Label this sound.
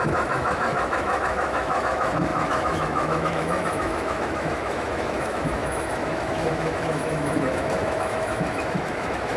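model train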